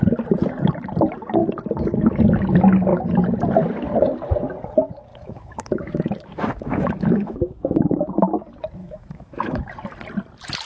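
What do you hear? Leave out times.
Swimming-pool water heard through a phone microphone held underwater: muffled bubbling and churning water with frequent knocks and clicks.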